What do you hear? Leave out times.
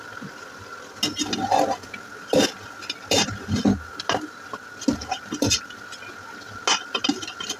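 Metal cooking spoon and slotted skimmer knocking, clinking and scraping against a large metal pot at irregular intervals while meat is stirred.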